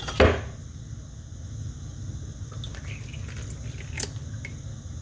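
A sharp knock about half a second in, then milk being poured from a plastic measuring jug into a bowl of raw eggs: a faint wet pouring with a few small ticks.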